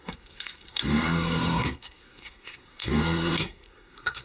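Electric desoldering gun's vacuum pump running in two bursts, about a second long and then half a second, sucking molten solder out of through-holes in a circuit board; each burst rises in pitch as it starts and sags as it stops. Small clicks come between the bursts.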